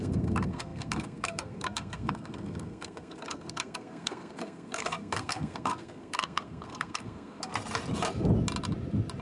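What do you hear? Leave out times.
Irregular metal clinks, knocks and scrapes of hand tools and bolts against the thin stainless steel box of a portable charcoal grill as it is taken apart.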